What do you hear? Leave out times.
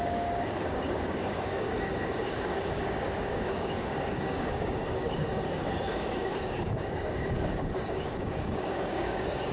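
Amtrak diesel passenger train passing close by. A steady low engine drone comes first as the locomotives approach.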